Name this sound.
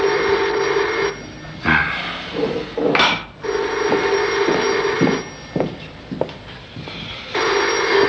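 telephone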